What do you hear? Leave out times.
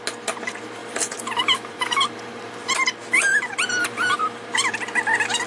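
Homemade slime being poked and stretched by hand, giving sharp wet clicks and pops. Through it, an unseen animal whimpers again and again in short, high, wavering whines.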